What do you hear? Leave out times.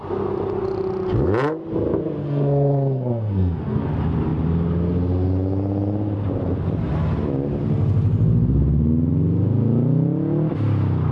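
Modified sports cars accelerating away one after another, each engine revving up with rising pitch and dropping at the gear changes.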